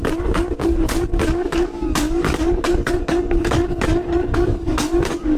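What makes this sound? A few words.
car engine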